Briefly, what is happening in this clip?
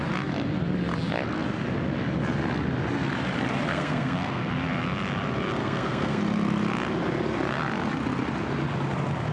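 Several motocross dirt bikes running on a dirt track, their engines revving up and easing off so the pitch keeps rising and falling, with one bike often louder than the rest.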